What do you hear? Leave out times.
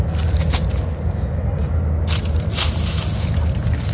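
Dry leaves and twigs crackling and snapping under stockinged feet stepping on rocks, in scattered sharp clicks.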